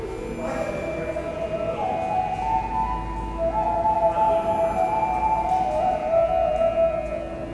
berlin: u-bahnhof schönleinstraße - flute player
never heard the flute player here before.